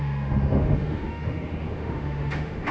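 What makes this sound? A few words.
engine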